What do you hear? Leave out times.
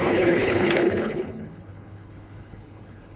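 Wood lathe turning a sycamore rolling pin blank.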